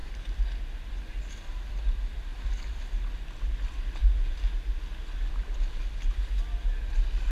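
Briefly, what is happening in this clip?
Wind buffeting the microphone of a camera on a stand-up paddleboard, a low rumble that rises and falls throughout, over a faint wash of canal water.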